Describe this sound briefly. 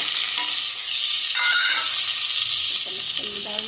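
Mixed vegetables sizzling in hot oil in a pressure cooker, stirred with a slotted spatula that scrapes and clicks against the pot.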